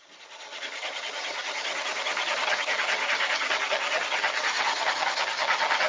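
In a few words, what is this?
sandpaper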